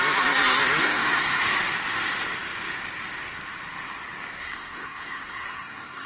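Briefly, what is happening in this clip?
Engines of race vehicles on the circuit running at a distance, high-pitched.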